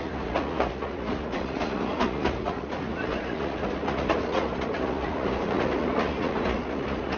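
Open-air railway passenger car rolling along the track: a steady rumble and rattle with frequent sharp, irregular clicks and clacks from the wheels on the rails.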